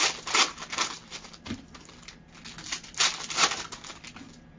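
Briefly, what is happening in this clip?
Foil wrappers of Panini Select basketball card packs being torn open and crinkled by hand, in repeated bursts of crackly rustling and tearing.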